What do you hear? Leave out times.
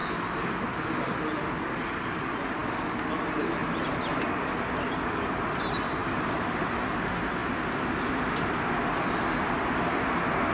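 Birds calling.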